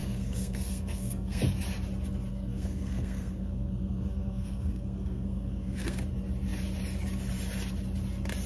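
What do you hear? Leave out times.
Paper towel rubbing over an oiled carving knife's blade and wooden handle, wiping off the excess vegetable oil: soft faint scuffing, with a steady low hum underneath.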